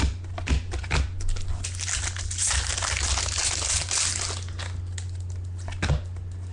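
Foil trading-card pack wrapper being torn open and crinkled by hand, densest in the middle, with scattered sharp clicks from handling the cards, over a steady low hum.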